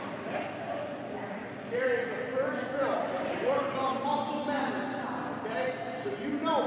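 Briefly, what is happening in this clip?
Voices talking in an echoing ice rink, with a few sharp knocks from goaltender training on the ice.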